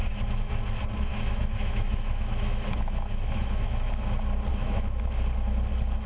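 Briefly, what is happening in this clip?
Motor scooter engine running as it rides along, with wind and road noise, heard close from a camera mounted on the scooter.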